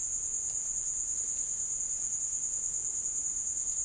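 Low background hiss with a steady high-pitched whine running through it: the recording's own constant noise floor between stretches of speech.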